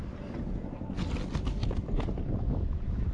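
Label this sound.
wind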